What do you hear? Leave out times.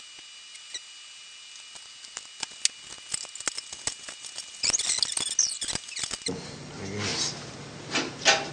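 Wooden modelling tool scratching and clicking against a small clay sculpture as little arcs are carved into it, in short scratchy strokes.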